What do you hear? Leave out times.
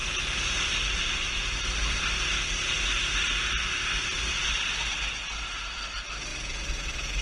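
Go-kart engine running at racing speed, with heavy wind buffeting on the onboard camera microphone.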